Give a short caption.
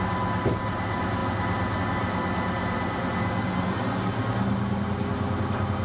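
Class 854 diesel railcar heard from its driving cab, its engine running steadily at speed with the note shifting a couple of times.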